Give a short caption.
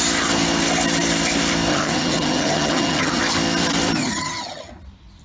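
Titan pressure washer's motor and pump starting abruptly when the trigger is pulled, running steadily with the hiss of the water jet spraying a plastic sun lounger.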